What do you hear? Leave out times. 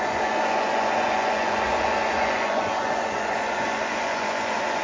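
Hair dryer blowing steadily at close range, used to fan wet acrylic paint across a painted surface.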